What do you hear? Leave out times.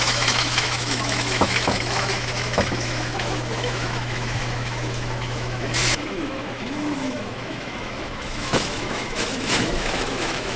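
Busy market ambience: indistinct background chatter with scattered clicks and clatter.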